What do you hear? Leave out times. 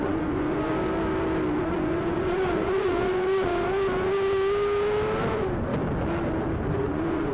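Race car engine running hard on a speedway oval, its note easing up steadily.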